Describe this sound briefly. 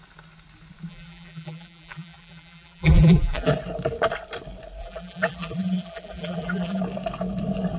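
Muffled underwater sound of a night spearfishing dive.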